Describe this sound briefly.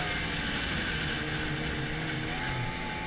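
Arctic Cat snowmobile engine running on the move, its pitch rising and falling again and again as the throttle is worked.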